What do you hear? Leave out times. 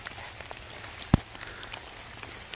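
Light rain and a trickling forest stream, with footsteps on wet leaf litter.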